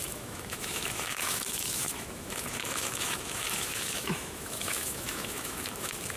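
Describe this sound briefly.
Bare hands digging through wet mud, scooping and pushing it aside in irregular bursts of wet scraping, with a few sharp clicks.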